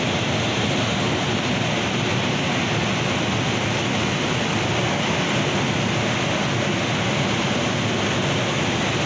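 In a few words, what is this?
noise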